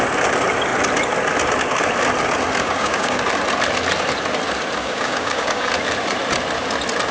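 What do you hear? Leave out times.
Model train running along the track: a steady mechanical whirr with a dense, irregular clicking and rattling of wheels on rail.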